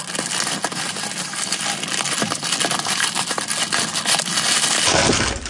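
Plastic mailer bag crinkling and crackling as it is handled and opened by hand, with many small sharp crackles; a louder rustle near the end as the air-cushioned package comes out of it.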